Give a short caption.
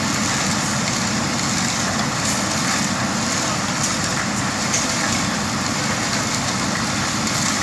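JCB 3DX backhoe loader's diesel engine running steadily under load as the backhoe arm digs and swings topsoil.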